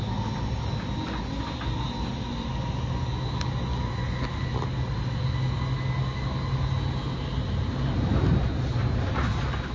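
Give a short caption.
Caltrain passenger train running on the track, heard inside the passenger car: a steady low rumble that slowly grows louder as the train picks up speed.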